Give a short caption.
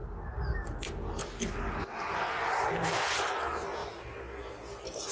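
Hands working a mirror wiring harness and its rubber grommet through a car's door frame: rustling, crackling and scattered sharp clicks of plastic and rubber.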